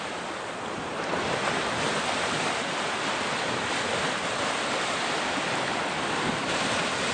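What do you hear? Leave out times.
Small surf breaking and washing up a sandy beach.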